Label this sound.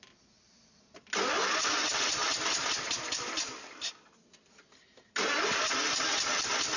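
lawn tractor engine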